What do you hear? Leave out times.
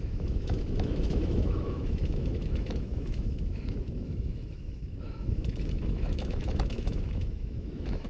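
Wind buffeting a helmet-mounted camera's microphone as a mountain bike is ridden fast down a dirt trail, with a steady low rumble and frequent sharp clicks and knocks from the bike's tyres, chain and frame rattling over the ground.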